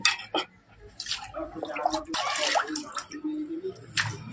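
Water splashing and sloshing in a vessel in irregular bursts while a freshly cut fish is washed clean, with small knocks and clatters among the splashes.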